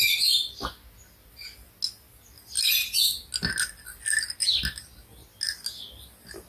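Bobbin-lace bobbins clicking against each other in several short bursts as pairs are twisted and crossed on the lace pillow.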